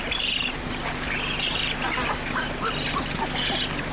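Birds calling at a nesting colony: a short high call repeated about once a second, with quick brief chirps in between.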